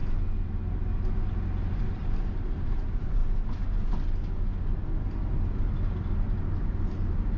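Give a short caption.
Hino Poncho community bus's diesel engine and road noise heard from inside the cabin as the bus drives along.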